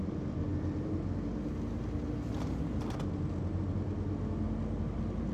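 Scania Omnicity bus driving, heard from inside the passenger cabin: a steady diesel engine hum with road noise, and a couple of brief light rattles about halfway through.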